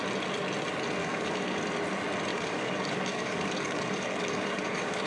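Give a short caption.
Monarch engine lathe taking a heavy turning cut in 4140 steel with a carbide insert. The spindle and gearing run steadily under load, with short chips breaking off the tool throughout.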